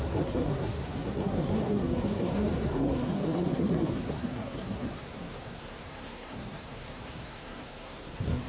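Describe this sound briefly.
Steady heavy rain with thunder.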